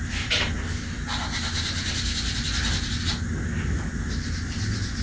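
Pencil scratching on paper in quick, repeated strokes: cross-hatching to darken the shading, faint.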